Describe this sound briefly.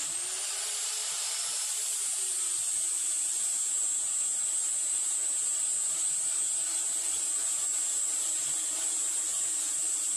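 Angle grinder running under load, grinding down a cast timing cover to clear a gear drive.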